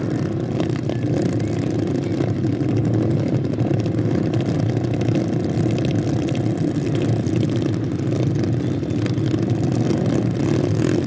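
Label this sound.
motorcycle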